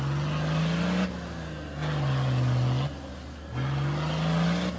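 Off-road SUV's engine revving up and dropping back in three surges about two seconds apart, the pitch climbing through the first and last, as the vehicle works its wheels through a muddy rut.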